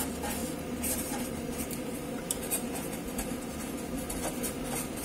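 Felt-tip pen writing on paper: soft, irregular scratching strokes of handwriting.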